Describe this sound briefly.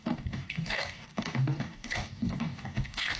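Spoonfuls of vinegar poured one after another from a tablespoon into a pot of water, each landing with a short splash and drip in quick, irregular succession.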